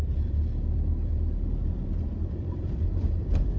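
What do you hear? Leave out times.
Car driving along a road, heard from inside the cabin: a steady, loud low rumble of engine and tyres.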